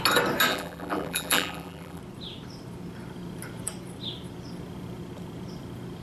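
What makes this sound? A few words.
bench vise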